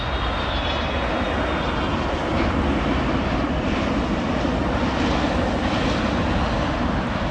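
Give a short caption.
Jet airliner engines running loud as an aircraft goes by.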